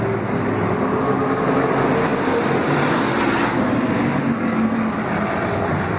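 Engines of several street stock race cars racing around an oval track, a loud steady din whose engine notes rise and fall as the cars go through the turns.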